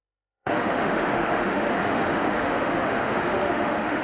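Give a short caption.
Shallow rocky stream running over stones, a steady rush of water.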